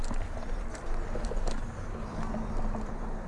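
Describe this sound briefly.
Heavy wind rumble on an action-camera microphone while moving over a dirt track, with scattered clicks and crunches from the ground and handling.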